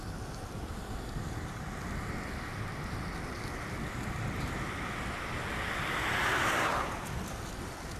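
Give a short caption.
Steady wind rumble on the microphone of a camera moving along with a cyclist on a road.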